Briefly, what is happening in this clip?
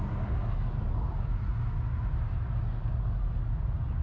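Steady low rumble of motor vehicle engines.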